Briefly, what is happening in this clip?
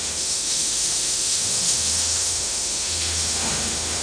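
Water from a garden hose spray nozzle hissing and spattering on a car's windshield and bodywork. It surges louder at moments as the spray is swept across the car.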